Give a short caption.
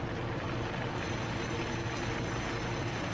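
Milk-based sauce boiling hard in a frying pan on a portable gas burner: a steady bubbling simmer over a low, even hum.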